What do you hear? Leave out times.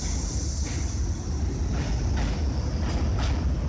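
New York City Subway R42 train pulling out of an elevated station: a steady low rumble of motors and wheels.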